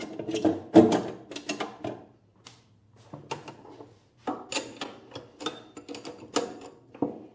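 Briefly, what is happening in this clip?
Scattered clicks and clatter of metal tooling being handled.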